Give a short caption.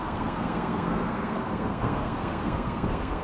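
Steady rumble of street traffic with no distinct events.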